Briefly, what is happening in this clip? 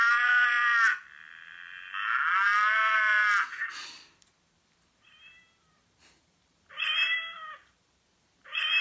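Sagem myC2-3 mobile phone playing its built-in ringtones one after another through its small speaker. First comes a rapid pulsed tune.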